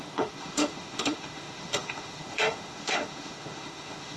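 A metal ladle clicking against a nonstick pan as a saucy pork-and-onion dish is stirred: about seven short, uneven taps over the first three seconds, then the stirring stops.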